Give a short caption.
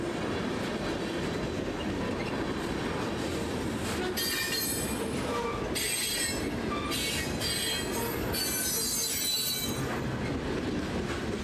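A freight train's cars rolling past with a steady rumble.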